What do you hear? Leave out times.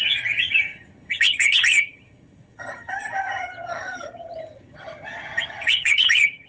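Red-whiskered bulbul singing.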